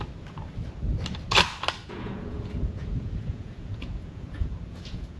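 Metallic clicks and clacks of a Tikka .308 bolt-action rifle being handled at the bench, the loudest pair about one and a half seconds in, with a few fainter clicks later.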